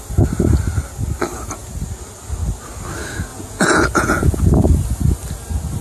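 A man coughing: two sharp coughs about four seconds in, followed by a rougher throaty stretch, over a low rumbling background.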